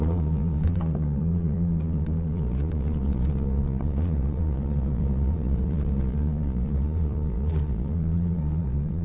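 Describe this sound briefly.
Airbus A320 cabin noise on landing: a steady engine hum over airflow.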